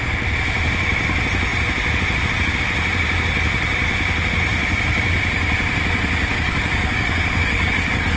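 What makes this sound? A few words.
motorcycle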